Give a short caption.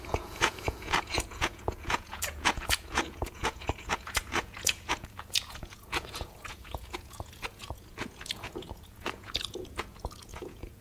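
Close-miked eating of spicy Korean mixed noodles: wet chewing and mouth clicks throughout.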